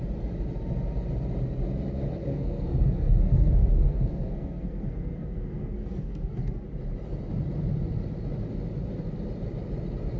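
Steady low rumble of a new Suzuki Alto's 660cc three-cylinder engine and its tyres, heard inside the cabin while driving. It swells briefly about three seconds in. The owner finds this engine noise unusually loud for the model, 'like sitting inside a truck', and is taking the car in to have a fault found.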